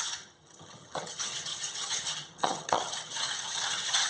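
Wire whisk scraping and rattling against a stainless steel bowl while beating margarine, egg, sugar and yeast together. Briefly quieter about half a second in, then irregular scraping with a few sharper knocks of the whisk on the metal.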